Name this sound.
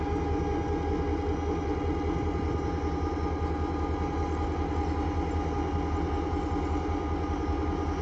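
diesel locomotive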